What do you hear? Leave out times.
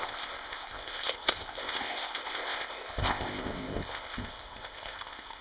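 Shallow sea water sloshing and lapping against rocks beside a kayak.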